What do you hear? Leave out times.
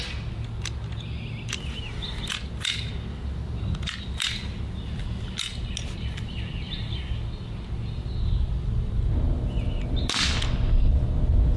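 Sig P365 CO2 blowback BB air pistol (4.5 mm/.177) firing about twenty shots, each a sharp pop with the slide cycling back. The shots come at irregular intervals, some in quick pairs.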